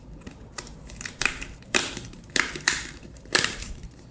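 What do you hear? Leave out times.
Perforated tear strip of a thin cardboard box being torn open by hand: a series of sharp tearing snaps, about a dozen, at uneven intervals.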